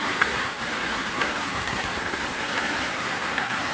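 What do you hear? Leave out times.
Steady rushing of water running through a shallow rocky stream.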